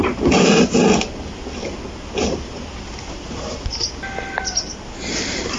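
Burned copper wire bundles rustling and scraping against a cardboard box as they are handled, in a few short bursts, the loudest about a second in.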